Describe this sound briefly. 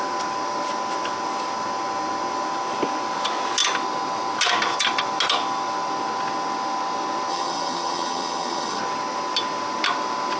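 Scattered sharp metal clicks and clinks of a wrench working the clutch adjustment bolt on a Scag Tiger Cat mower, in small uneven clusters, while the clutch air gap is being tightened. A steady hum runs underneath.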